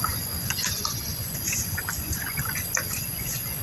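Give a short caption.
Hands pushing rice seedlings into soft, waterlogged paddy mud: irregular small squelches, slops and drips of muddy water.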